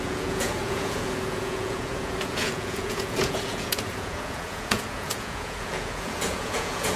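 Scattered light clicks and taps of hands handling a laptop keyboard against its plastic top case, over a steady background hum.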